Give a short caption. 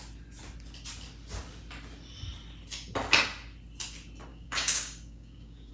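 Small plastic clicks, taps and rattles of Lego bricks being handled and picked out.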